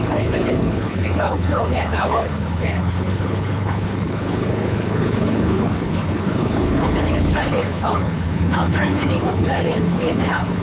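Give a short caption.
Motorboat engine running steadily, a low hum whose tone shifts a few times.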